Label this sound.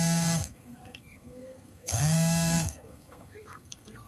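small motor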